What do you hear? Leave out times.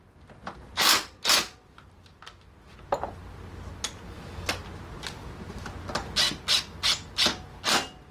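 Keyang cordless impact wrench on a rear brake caliper bolt: the motor whirs up.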